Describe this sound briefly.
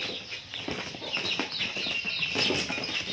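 Young chickens clucking and peeping in short calls, mixed with frequent small clicks.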